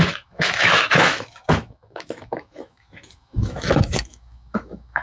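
Plastic clatter as clear organizer cases full of small parts are pushed into the lid of a plastic toolbox: a run of sharp clacks and knocks with brief rattles, and a heavier knock about four seconds in.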